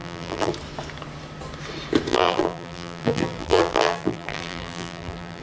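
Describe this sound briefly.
A kitchen knife knocking and cutting on a plastic cutting board in irregular strokes as strawberries are hulled, over a faint steady hum.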